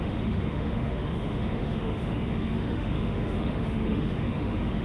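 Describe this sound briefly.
Steady low rumble of an Airbus A319's engines and airflow, heard inside the passenger cabin.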